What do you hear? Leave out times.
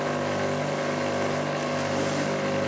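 Ruris Pro Power Jet 1900 pressure washer's 2500 W induction motor and pump running steadily under load, with the hiss of water spraying from the floor brush onto concrete.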